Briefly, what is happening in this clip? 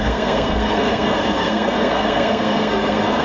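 Worcester Bosch combi gas boiler running on a heating demand, its burner fired and pump going: a steady hum over an even rushing noise.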